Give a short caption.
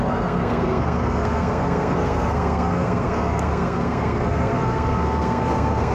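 Inside an MTR M-Train carriage running through a tunnel.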